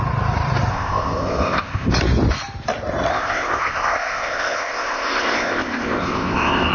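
Skateboard wheels rolling over concrete. About one and a half seconds in comes a sharp pop, then a short loud grind along the metal handrail, then two hard slaps of the board landing about a second later. The wheels roll on across the asphalt after that.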